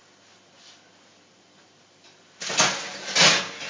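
Oven door opened and a baking tray drawn out over the oven rack: a loud scraping sound about two and a half seconds in that peaks twice and lasts just over a second.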